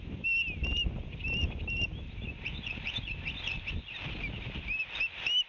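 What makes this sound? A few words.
osprey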